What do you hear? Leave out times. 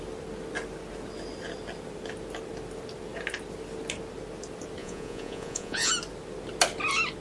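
Three-week-old kittens mewing.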